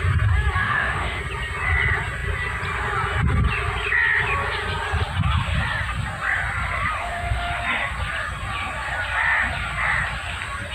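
Crows cawing every few seconds over a busy background of smaller birds chirping in the trees. A few dull low thumps stand out, the loudest about three seconds in.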